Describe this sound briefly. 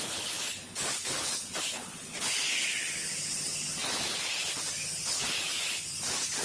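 Fully pneumatic PET stretch-blow moulding machine cycling.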